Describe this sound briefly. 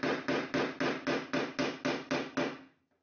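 PDR hammer tapping a knockdown punch against a Nissan Teana door panel.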